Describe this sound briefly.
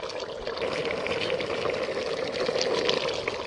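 Meat frying in a metal cooking pot, a steady sizzle.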